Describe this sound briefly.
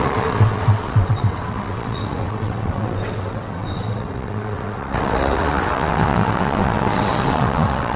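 Street traffic: a motor vehicle's engine running close by, a steady low hum over road noise.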